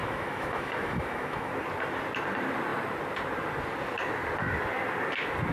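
Rolling pin flattening a small ball of wheat dough on a wooden board: faint, irregular light ticks as the pin knocks on the board, over a low steady hiss.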